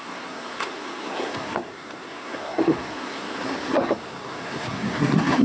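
Plastic tarp rustling and crinkling as it is pulled off and carried, with a few sharp knocks; the handling gets louder near the end.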